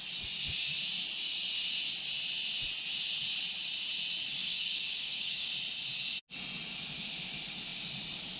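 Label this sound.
insects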